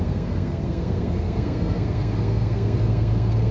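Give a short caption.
Scania N230UD double-decker's five-cylinder diesel engine heard from inside the bus while it is under way.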